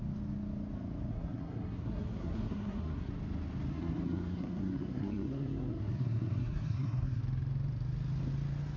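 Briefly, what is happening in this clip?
Road traffic at close range: car engines running as vehicles pass slowly.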